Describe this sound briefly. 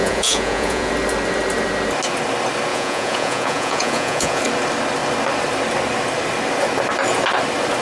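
Bench drill press boring into a wooden stick: a loud, steady whirr of the motor and bit cutting the wood.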